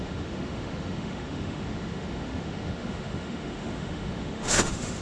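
Steady rushing of flowing creek water, with a brief sharp noise near the end.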